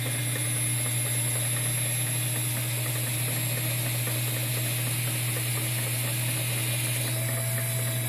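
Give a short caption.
A lathe running steadily with the high whine of a Dremel rotary tool (die grinder) whose cutter is boring a hole into a spinning rubber stopper.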